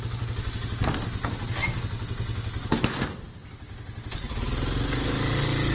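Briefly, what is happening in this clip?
Kawasaki dirt bike engine running under way, its pitch rising and falling with the throttle.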